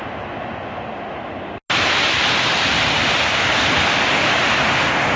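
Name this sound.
waterfall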